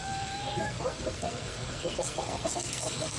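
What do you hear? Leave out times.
Free-range chickens clucking.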